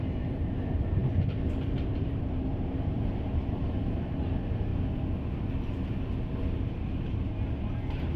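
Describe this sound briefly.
Steady rumble of an MTR metro train running at speed, heard from inside the carriage: wheels on rail under a constant motor hum.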